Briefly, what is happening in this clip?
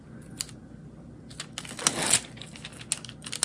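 Diamond-painting drill pen tapping and picking small resin drills out of a plastic tray, with light clicks and plastic crinkling.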